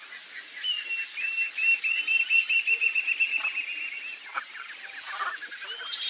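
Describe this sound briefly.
Several birds calling, a mix of sharp, harsh single calls and rapid trilled series of notes.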